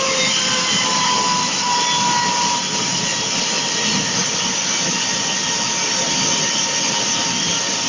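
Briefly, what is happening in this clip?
Homemade model jet engine with a four-stage axial compressor and single-stage turbine running: a loud, steady rushing roar with a high whine on top.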